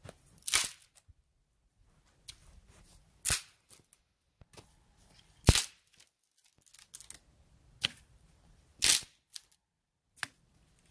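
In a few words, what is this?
crunching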